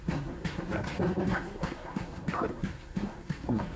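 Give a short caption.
Fired clay bricks clacking against one another in many sharp, irregular knocks as they are handled and carried, with people's voices calling out at times.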